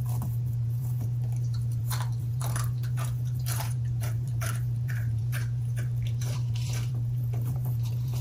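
Scattered small clicks and crackles of hands handling a craft pulley made of popsicle sticks, drinking straws and wooden rods, mostly from about two seconds in, over a steady low hum.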